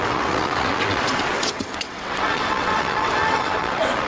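Steady city traffic noise, with a few sharp knocks about two seconds in and a faint steady pitched hum coming in soon after.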